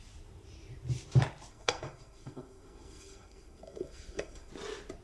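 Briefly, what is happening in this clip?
Irregular sharp knocks and taps of kitchen containers and utensils being handled on a tabletop, about a dozen.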